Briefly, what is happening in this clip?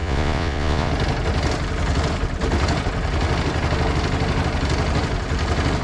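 Small air-cooled single-cylinder engine of a wooden river boat running steadily at close range.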